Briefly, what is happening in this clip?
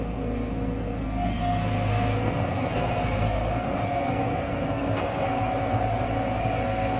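JCB tracked excavator's diesel engine running steadily as the machine digs in thick mud.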